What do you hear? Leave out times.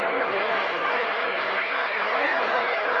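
CB radio receiving long-distance skip on channel 28.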